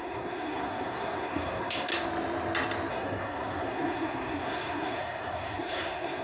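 A few sharp knocks of a metal sieve and a wooden spatula against a steel saucepan, two close together about two seconds in, another shortly after and one near the end, over a steady low hum.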